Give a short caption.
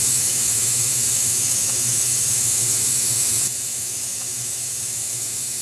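Compressed air hissing steadily as it leaks from the quick-connect air fitting on a dual-action airbrush.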